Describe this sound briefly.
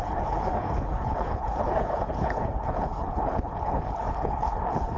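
Steady wind and road rush on a bike-mounted action camera's microphone while riding at speed, with a few sharp ticks.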